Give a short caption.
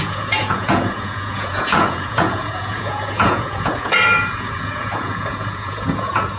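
Metal ladle stirring pheni in milk in a metal pot, knocking and scraping against the pot's side in irregular clinks.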